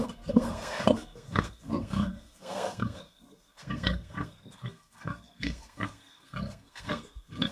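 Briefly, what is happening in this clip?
A pig at a water trough making quick, repeated slurping and grunting noises.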